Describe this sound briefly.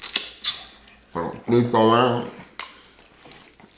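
Wet mouth sounds of eating.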